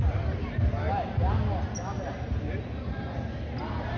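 A basketball bouncing on a hardwood gym floor: three dribbles about half a second apart in the first half, with voices carrying in the big room.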